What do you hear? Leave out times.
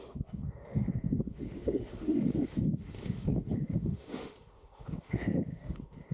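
Mountain bike on a rutted, muddy trail.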